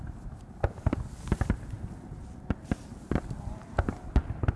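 Aerial firework shells bursting: a rapid, irregular series of sharp bangs, a dozen or so, the loudest near the end.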